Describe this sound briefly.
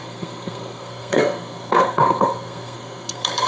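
Handling knocks and clicks as a clutch steel plate is fetched.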